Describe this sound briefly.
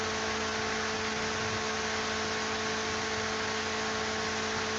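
A steady electrical hum, several even tones held over a faint hiss, unchanging throughout.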